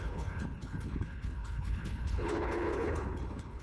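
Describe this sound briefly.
Diesel locomotives of a freight train passing close with a heavy engine rumble and the horn sounding.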